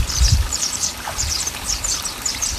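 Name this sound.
animal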